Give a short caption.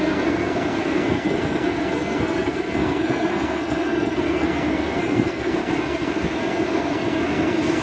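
Double-decker bus standing at the kerb with its engine idling: a steady drone that holds level throughout, with a faint high whine above it.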